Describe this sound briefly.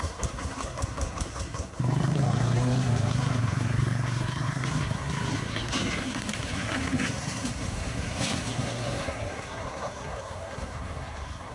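Motor vehicles passing on a road.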